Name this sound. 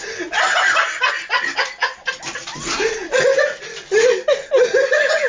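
laughter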